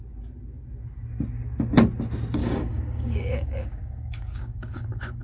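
Small plastic cosmetic jars being handled on a tabletop, with a sharp knock about one and a half seconds in as one is picked up or set down, then the rubbing and scraping of a plastic screw lid being twisted, and several small clicks near the end. A low steady hum runs underneath.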